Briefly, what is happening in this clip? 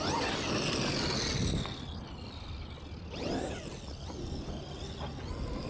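Traxxas X-Maxx electric RC monster truck being driven hard in bursts: its motor whine rises and falls with each stab of the throttle, over rushes of noise and a few sharp knocks.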